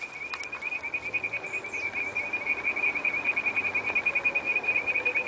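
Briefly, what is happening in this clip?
A high, steady trill with a few short falling chirps over it.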